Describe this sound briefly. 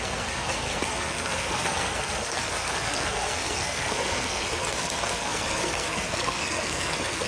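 Muddy flash-flood runoff rushing steadily down a street, swirling around a parked car's front wheels and loose rocks.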